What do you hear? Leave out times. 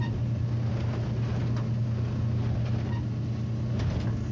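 Motorboat engine running steadily at speed, a loud, even low drone heard from inside the boat's enclosed cabin.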